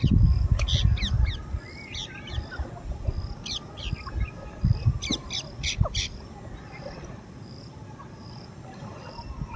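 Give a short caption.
Scattered short chirps and whistles of birds, with a faint, evenly pulsing high note running underneath and several low thumps.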